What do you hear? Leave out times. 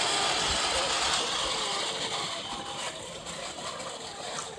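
Battery-powered Barbie Jeep ride-on toy driving across a lawn: its electric drive motor and gearbox running, with the plastic wheels rolling over grass and dead leaves.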